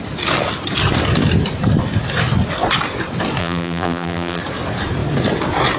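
Footsteps on dry ground among pineapple plants, with the crunch and rustle of dry leaves and straw: a series of light, irregular crunches and clicks that thin out in the later part.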